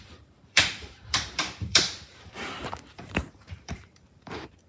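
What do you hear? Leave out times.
Clicks, knocks and rustles of hands working a caged work light while its bulb is changed.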